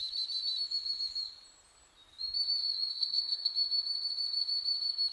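Crosby dog-training whistle blown in long, high, rapidly trilling blasts: one stops about one and a half seconds in, and another starts about a second later. It is the handler's recall signal calling the Bracco Italiano puppy in.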